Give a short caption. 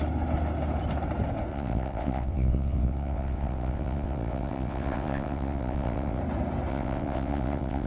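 Heavy diesel engines of earthmoving machinery running loud and steady under work.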